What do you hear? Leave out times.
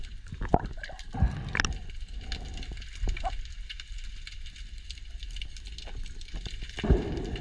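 Underwater sound through a camera.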